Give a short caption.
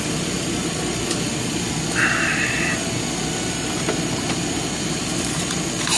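Airbrush compressor running with a steady low hum.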